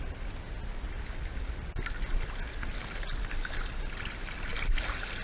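River current rushing and splashing around a wading angler in shallow water, with a fish splashing in a landing net held in the current. One short thump about four and a half seconds in.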